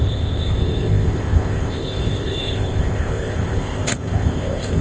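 Steady low rumble of road traffic, with a faint high steady tone that comes and goes and a single sharp click about three and a half seconds in.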